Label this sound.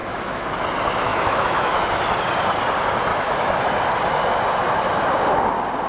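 steam locomotive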